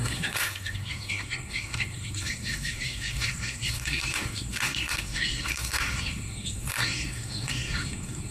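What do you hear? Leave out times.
Raw crab being pulled apart by hand.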